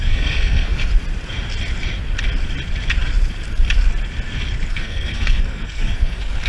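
Wind buffeting the microphone of a skier moving fast, over the hiss of cross-country skis gliding and scraping on packed snow, with short clicks about once a second from ski poles planting.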